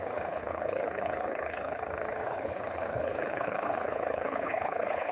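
Helicopter rotor and engine running close by, a steady dense noise that grows slightly louder.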